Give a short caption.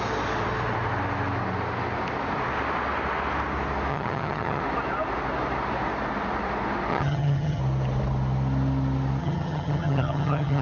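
Steady road noise and a low engine drone heard from inside a car's cabin while driving through a road tunnel.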